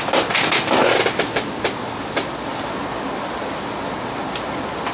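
A handful of light clicks and taps as small hardware parts are handled on a table, bunched in the first second, then quiet room tone with a few faint, scattered ticks.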